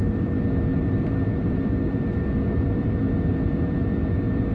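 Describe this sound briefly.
Jet airliner's engines and airflow heard from inside the passenger cabin during the climb: a steady roar with humming engine tones.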